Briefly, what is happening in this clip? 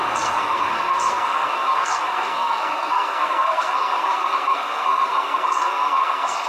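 Shallow mountain stream trickling steadily over stones, with long-tailed tits giving short, very high, thin calls, six in all, spaced through the sound.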